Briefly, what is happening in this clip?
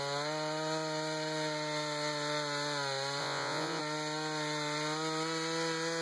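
Jonsered 2091 two-stroke chainsaw (about 93 cc) in a chainsaw mini mill, running at high revs under load as its low-profile rip chain saws lengthwise through a pine cant.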